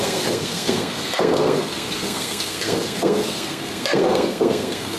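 Minced meat sizzling in a hot wok as a metal ladle stirs and scrapes it, with about three sharp clanks of the ladle against the wok.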